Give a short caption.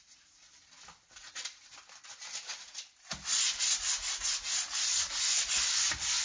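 Sandpaper rubbed by hand over the painted wooden frame of a cabinet door in quick back-and-forth strokes: the final sanding of the paint. The strokes stop briefly several times.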